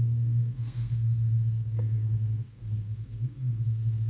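A steady low hum, with a faint tick about two seconds in.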